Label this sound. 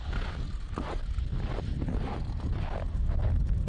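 footsteps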